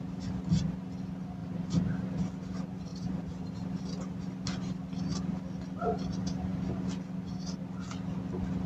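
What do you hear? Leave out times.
Fabric scissors clipping notches into the seam allowance of a fabric piece: a faint, irregular run of small snips over a steady low hum.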